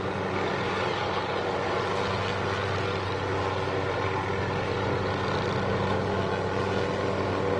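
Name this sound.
helicopter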